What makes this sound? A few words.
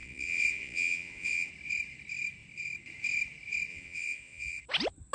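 cricket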